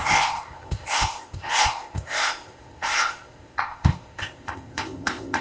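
Chef's knife chopping fresh thyme on a cutting board: a run of short taps of the blade on the board, coming faster near the end.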